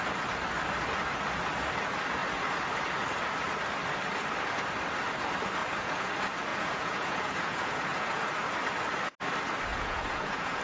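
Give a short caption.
Steady rain falling, a dense even hiss of drops.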